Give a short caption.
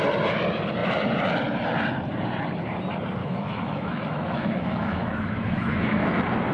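US Navy F/A-18 Hornet jet engines at high power as the jet passes and climbs away. The engine noise is loud and steady.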